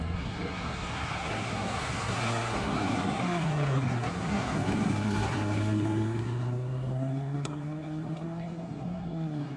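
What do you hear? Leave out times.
Subaru Impreza rally car's flat-four engine revving hard, rising and falling with each gear change and lift as it drives a gravel stage.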